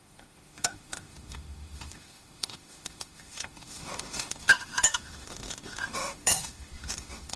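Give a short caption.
Hand tools clinking and scraping on metal as a 6 mm Allen wrench loosens the timing belt tensioner.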